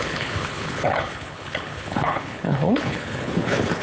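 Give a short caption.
Onions frying in butter and sugar in a frying pan, sizzling as they are stirred with a silicone spatula to caramelize them.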